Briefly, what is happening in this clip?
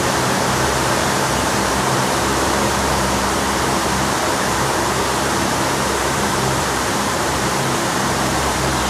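Steady hiss of room and recording noise.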